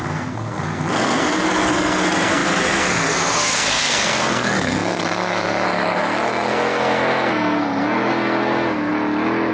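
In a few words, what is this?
drag car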